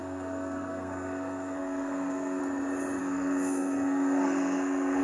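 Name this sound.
asphalt paver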